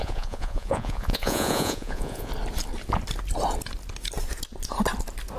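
Close-miked eating of hot and sour glass noodles: noodles slurped up from the bowl, wet chewing with many small clicks, and broth sipped from the bowl's rim near the end.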